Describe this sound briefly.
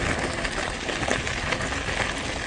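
Mountain bike tyres (a 2009 Giant Boulder SE) rolling over a gravel road: a steady crunching hiss dotted with many small ticks of loose stones.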